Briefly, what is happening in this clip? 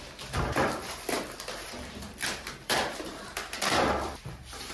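A string of irregular knocks and clatters, like a door, drawer or hard object being moved and set down.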